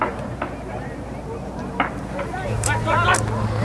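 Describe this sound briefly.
A few isolated sharp knocks.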